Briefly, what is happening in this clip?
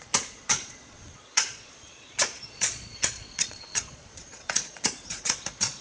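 Machete striking and trimming a bamboo pole: irregular sharp knocks.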